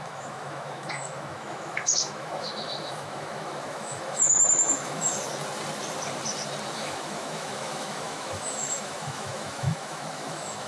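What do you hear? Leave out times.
Small birds chirping faintly over a quiet outdoor hiss: short, very high-pitched chirps scattered through.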